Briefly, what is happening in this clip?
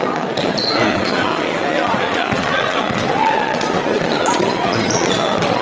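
Basketball game in a gym: a ball bouncing on the court and players' feet, under steady voices from players and spectators, all echoing in the hall.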